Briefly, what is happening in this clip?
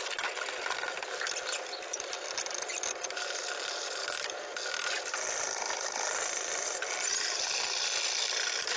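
Cloth and a pad rubbing and scrubbing over a monitor's plastic bezel and metal back plate, a dense scraping that runs for most of the first two thirds. After a sudden change, scattered light clicks and crinkling of plastic protective film being peeled off an LCD panel.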